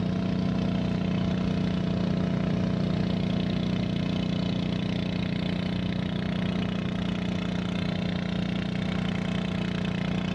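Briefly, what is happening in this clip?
Small garden tractor engine running steadily under load, pulling a weight-transfer sled down the dirt track, with no revving.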